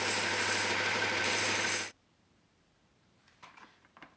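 Bench belt sander running with a brass rod held against the belt and being ground, a steady motor hum under the grinding noise. It cuts off abruptly about two seconds in, and a few light clicks and taps follow.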